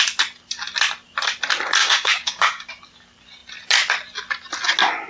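Clear plastic blister tray crackling and clicking as a small action figure is pried out of it. The clicks come in quick irregular runs, with a louder crackle about four seconds in.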